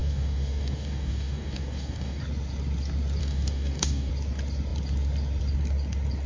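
Open wood fire crackling with scattered small pops and one sharper crack about halfway through, over a steady low rumble.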